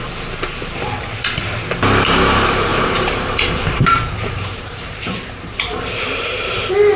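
Eating sounds at a table: scattered sharp clicks and smacks of chewing and of dishes and a spoon being handled, with a longer spell of rustly noise about two seconds in.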